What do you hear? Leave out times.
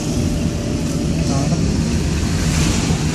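Car driving on a town road, heard from inside the cabin: steady engine and tyre rumble.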